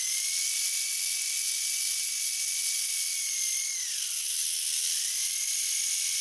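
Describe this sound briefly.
Hobby RC servo motors whirring with a high gear whine as they sweep.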